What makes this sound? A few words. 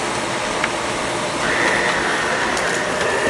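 vacuum cleaner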